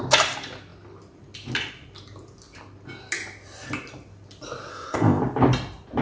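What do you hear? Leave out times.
Eating by hand: wet chewing, lip-smacking and finger-licking on sticky starch and okra soup, in short irregular bursts.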